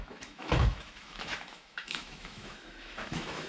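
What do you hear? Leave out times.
A run of irregular knocks and thuds.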